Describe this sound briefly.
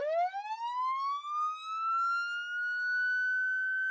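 Police car siren wailing in slow cycles.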